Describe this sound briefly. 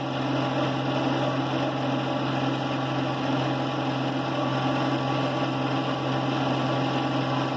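35mm film projector running steadily, its motor and film mechanism making a constant mechanical noise.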